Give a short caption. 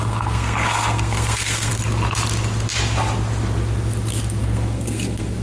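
Hands handling small plastic containers.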